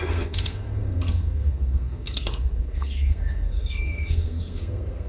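A few scattered sharp clicks of a hand tool on the camshaft-housing bolts of a VW Polo 1.2 engine as they are tightened one by one, with short bird chirps in the middle.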